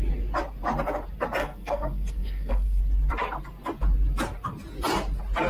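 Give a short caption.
Plastic toy playset pieces being handled and set down on a tabletop: irregular clicks, taps and short scrapes.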